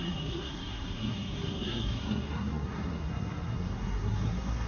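Steady low rumble of road traffic, with a steady hum that stops about halfway through.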